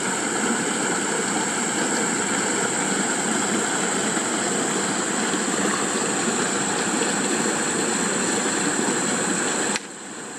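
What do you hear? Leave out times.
Water pouring out of a culvert pipe into a pond, a steady rushing splash.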